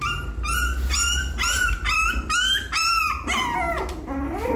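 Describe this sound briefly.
Young puppy whining and crying in an almost unbroken string of high-pitched whimpers and yelps.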